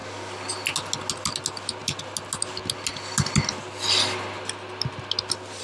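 Computer keyboard keys tapped in quick succession, about four or five clicks a second, then a short soft rustle and a few more taps near the end.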